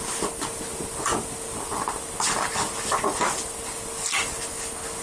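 A small child's hands turning and handling the pages of a picture book: faint, scattered paper rustles and taps, with sharper clicks about a second in and again after four seconds.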